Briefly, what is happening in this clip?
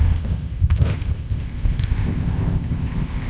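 Wind buffeting the microphone of a helmet-mounted camera while an Evil Wreckoning mountain bike descends a dry gravel trail at speed. Under the steady low rumble, the tyres crunch over stones and the bike gives off scattered clicks and rattles.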